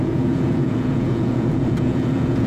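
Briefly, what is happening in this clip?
A road vehicle's engine running steadily under way, with tyre and road noise.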